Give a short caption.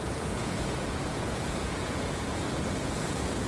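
Sea surf washing steadily over a rocky shore, a continuous rushing hiss.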